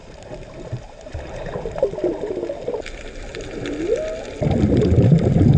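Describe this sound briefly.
Underwater water noise picked up by a submerged camera: a steady low rush and hiss.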